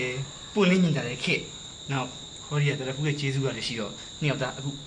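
A man and a woman talking in Burmese, in short lines with brief pauses. Behind them runs a steady high-pitched whine at two pitches.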